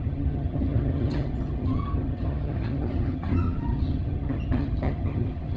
Yingge Dist., New Taipei City - the train
In the train compartment, The passage between the carriage and the carriage, Binaural recordings, Sony PCM D100+ Soundman OKM II